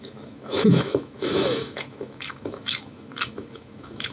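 A person biting and chewing a garlic clove: soft, irregular wet chewing clicks, with a short vocal sound about a second in.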